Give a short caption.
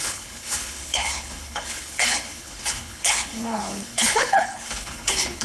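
Fried cauliflower pieces being tossed in sauce in a frying pan: a metal utensil scrapes and taps against the pan in irregular strokes over a faint sizzle.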